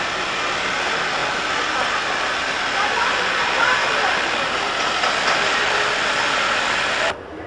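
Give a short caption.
Street noise of an articulated tram rolling slowly along street track through a pedestrian zone, mixed with passers-by's voices.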